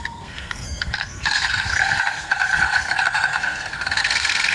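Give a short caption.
A lyrebird mimicking.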